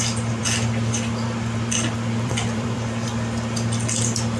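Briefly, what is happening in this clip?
Small irregular clicks, crackles and wet squishes of a cooked quail being torn apart by hand and chewed, over a steady low hum.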